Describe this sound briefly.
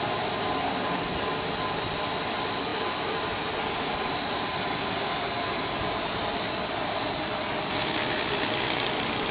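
Quarry chain saw machine for marble running steadily as it cuts into the stone face: a continuous mechanical drone with a thin, steady high whine.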